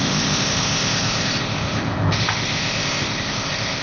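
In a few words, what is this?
compressed air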